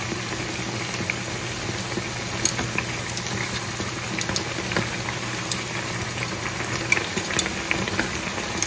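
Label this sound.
deep frying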